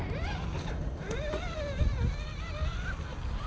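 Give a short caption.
Scale RC crawler truck's electric motor and gears whining as it crawls over rocks, the pitch rising and falling with the throttle. Low wind rumble on the microphone underneath.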